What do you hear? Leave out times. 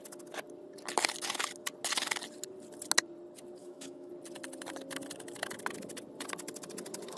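A flat wooden stick scraping and poking gravelly concrete mix, packing it under the edge of a plastic pad.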